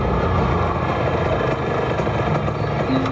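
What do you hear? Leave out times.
Small motorcycle engine running as the bike rides along the street.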